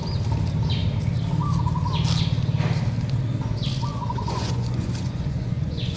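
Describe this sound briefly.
Birds calling outdoors.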